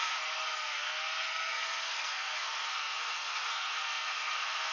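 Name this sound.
cordless screwdriver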